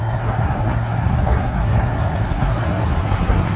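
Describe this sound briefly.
Steady low rumble of a moving vehicle's engine and tyres, mixed with wind noise buffeting the roof-mounted microphone.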